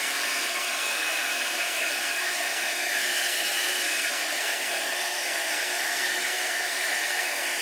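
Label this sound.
hair dryer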